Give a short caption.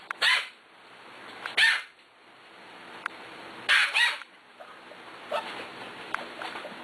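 Six-week-old Pembroke Welsh Corgi puppies barking in short, high yaps, about nineteen sharp barks, often two or three close together with short pauses between.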